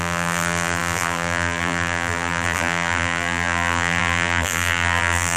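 Second-generation Toyota Prius driving slowly past on a leaf-strewn road: steady tyre noise with a low hum, and a few sharp clicks, the loudest about four and a half seconds in.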